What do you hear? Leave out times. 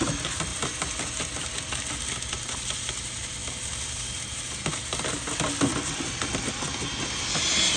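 Power drill spinning a dryer-vent cleaning rod inside a duct clogged with lint and acorns, the rod rattling and scraping against the vent and debris.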